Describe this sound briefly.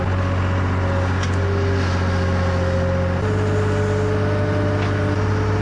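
Tractor engine running steadily.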